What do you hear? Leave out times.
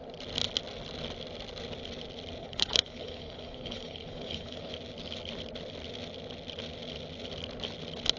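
Cyclocross bike ridden at race pace, heard from a camera mounted on the bike.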